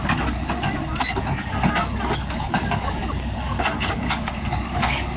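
Crawler excavator (XCMG XE210i) with its diesel engine running steadily, and scattered sharp clanks and knocks across it.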